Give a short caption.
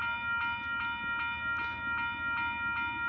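Railroad crossing bell ringing steadily as a Union Pacific freight locomotive approaches and sounds its air horn for the crossing: two long blasts, a short one and a long one, the standard grade-crossing signal.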